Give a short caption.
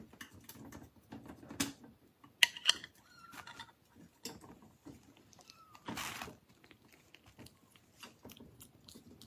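Kitten eating wet cat food: faint, irregular chewing and lapping with small wet clicks.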